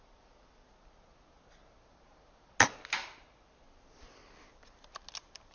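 Gamo Phox PCP air rifle fired once: a single sharp shot, followed about a third of a second later by a second, quieter crack. About a second after that comes a run of short, sharp mechanical clicks as the bolt is worked.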